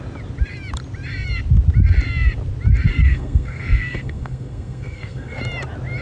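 A series of short, high-pitched animal calls, each arching up and down, repeated about once or twice a second, with a few low thumps of handling noise about one and a half to three seconds in.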